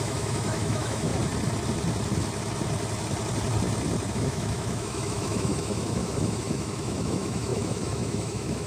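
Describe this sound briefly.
Steady drone of an engine running tube-well pumps, mixed with water gushing from two outlet pipes into a concrete channel.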